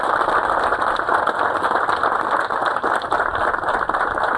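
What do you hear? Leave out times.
Audience applauding: many hands clapping in a steady, dense patter.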